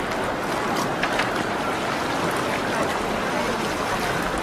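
Steady wash of water-like ambience, as of water lapping at boats, with a few faint light clicks.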